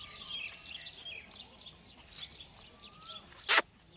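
Small birds chirping repeatedly, many short high chirps, with one short, sharp, loud noise a little past halfway through.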